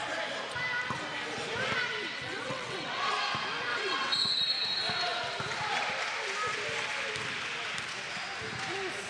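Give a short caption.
Basketball being dribbled and bounced on a hardwood gym floor, with short high squeaks and the voices of players and spectators echoing through the large hall.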